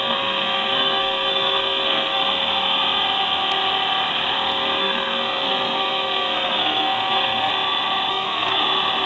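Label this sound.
RC helicopter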